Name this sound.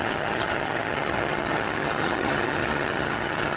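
ambient noise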